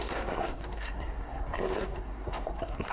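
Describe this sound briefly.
Close-miked eating: biting into and chewing spicy pork large intestine stuffed with small intestine, wet mouth smacks and clicks coming at an irregular pace.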